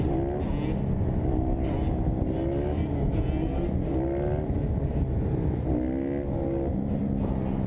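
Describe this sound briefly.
Dirt bike engine revving hard under acceleration, its pitch climbing and dropping again and again as it works through the gears.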